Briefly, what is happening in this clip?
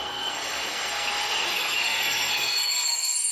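Freight train with two diesel locomotives moving slowly.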